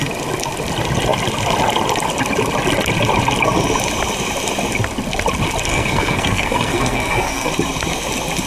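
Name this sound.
underwater ambience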